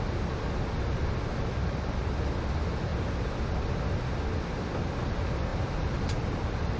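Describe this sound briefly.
Steady low rushing noise of air and engines on a Boeing 737-800 flight deck in flight.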